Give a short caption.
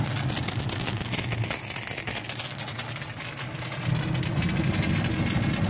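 Jenny hot-water pressure washer running, its oil-fired burner heating the water, with a steady machine hum under the hiss of the spray jet from the wand.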